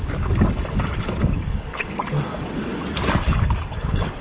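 Water sloshing against a plastic fishing kayak's hull, with wind buffeting the microphone and a few light knocks.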